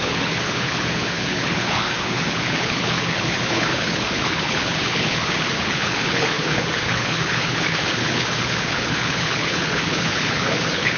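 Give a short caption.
Steady rushing noise of falling water, even throughout, with a low hum beneath.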